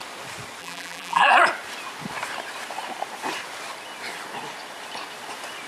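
A dog barks once, a single short bark about a second in, over faint outdoor background noise.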